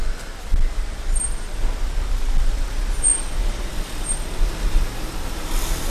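City street traffic noise: a steady, uneven low rumble of car engines and road noise.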